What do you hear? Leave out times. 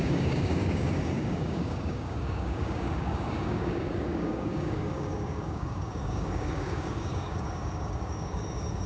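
Freight train's covered wagons rolling past on the rails, a steady rumble of wheels that grows gradually quieter as the last wagons move away.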